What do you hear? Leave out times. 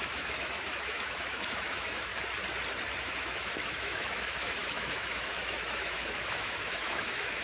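Steady rush of river water running over rocks, with a few faint clicks of footsteps on the stones.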